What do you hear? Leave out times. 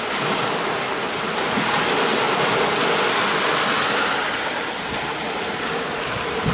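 Small waves breaking and washing up on a sandy beach and around rocks.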